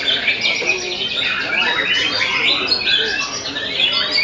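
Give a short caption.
Several caged white-rumped shamas (murai batu) singing at once: a dense, fast, unbroken mix of chirps, trills and whistled phrases.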